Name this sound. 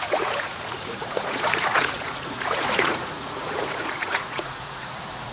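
creek water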